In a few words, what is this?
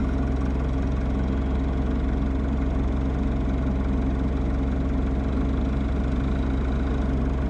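excavator engine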